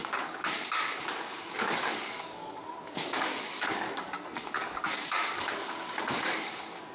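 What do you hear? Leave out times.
Automatic pneumatic shell-closing machine for tooth-powder containers running in its cycle.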